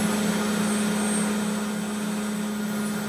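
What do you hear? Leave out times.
CNC router running with its HSD spindle up to speed: a steady hum with a constant hiss.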